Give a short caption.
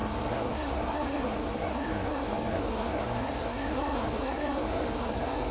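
Fuel-injected 2.5-litre Iron Duke (Pontiac 151) four-cylinder of a 1982 Chevrolet Citation idling steadily.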